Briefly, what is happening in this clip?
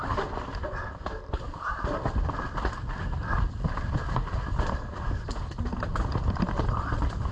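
Mountain bike descending a dirt forest trail: tyres rolling over dirt, roots and rocks, with a steady run of small rattles and knocks from the bike over the bumps and wind rush on the microphone.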